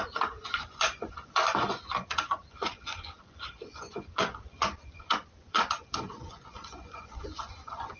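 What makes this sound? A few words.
electronics handling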